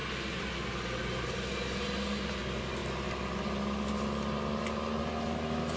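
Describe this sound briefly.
Case IH tractor's diesel engine running steadily as it pulls a silage trailer across a harvested maize field.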